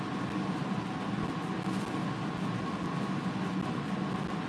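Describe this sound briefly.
Steady machine hum with hiss and a faint constant high tone, as from a fan or appliance running.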